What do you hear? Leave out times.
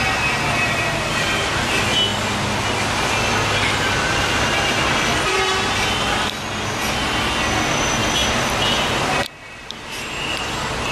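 Dense city traffic: a steady din of engines with frequent car horns honking.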